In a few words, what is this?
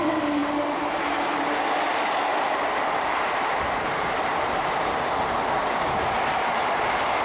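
train horn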